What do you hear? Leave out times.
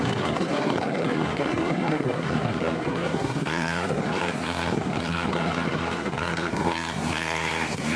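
Dirt bike engine running steadily through a long wheelie.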